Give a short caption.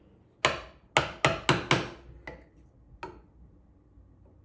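Wooden mallet striking a chisel, chopping waste from dovetail sockets in a walnut board: sharp knocks in groups, with a quick run of about five and later a fast run of about a dozen lighter taps.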